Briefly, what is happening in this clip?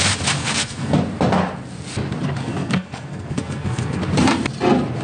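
Unpacking and handling of clear plastic storage containers: bubble wrap and cardboard rustling and crinkling, with many short clicks and knocks of the plastic tubs and lids being opened, fitted and set down on a wooden countertop.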